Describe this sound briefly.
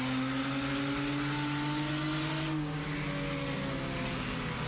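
Engines and tire squeal heard from inside a Grocery Getter enduro race car running in traffic, the engine revving up and down.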